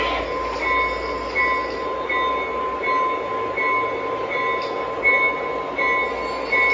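O gauge model trains running on Fastrack three-rail track, a steady rolling rumble. About half a second in, a short ringing tone starts repeating about every three quarters of a second over a steady higher hum.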